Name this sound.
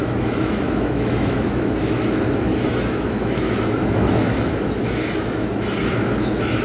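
straddle carrier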